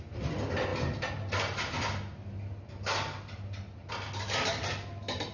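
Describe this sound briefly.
Kitchen clatter of pots and utensils being handled at the stove: a run of knocks and scrapes.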